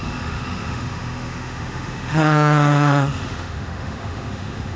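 Motorcycle horn on a Triumph Bonneville T100 sounding once, a steady single-pitched beep just under a second long, about two and a half seconds in. Underneath it runs the steady noise of the bike's parallel-twin engine and the road while riding.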